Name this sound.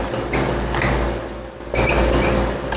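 marker pen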